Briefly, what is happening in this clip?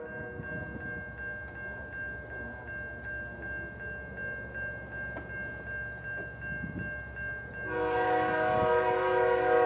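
Multi-chime air horn of a CN ES44AC locomotive sounding the grade-crossing signal as the train approaches.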